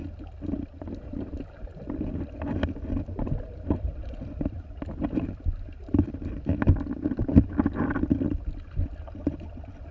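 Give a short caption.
Muffled underwater sound through a submerged camera's housing.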